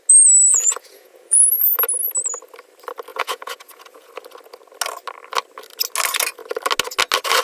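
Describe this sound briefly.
Hands rubbing over and handling a small wooden crate.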